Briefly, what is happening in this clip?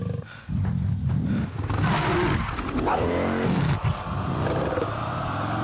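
Motorcycle engine revving, its pitch rising and falling several times, starting after a brief quiet moment.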